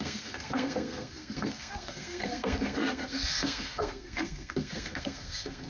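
Thin wooden rolling pins rolling out flatbread dough on round wooden boards: irregular knocks of wood on wood with rubbing between them.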